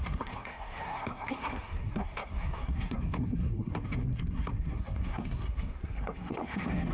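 A fishing boat at sea: a steady low rumble with many irregular knocks and clicks on board, and wind on the microphone.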